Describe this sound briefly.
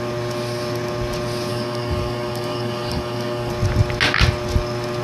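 A steady hum of several fixed tones.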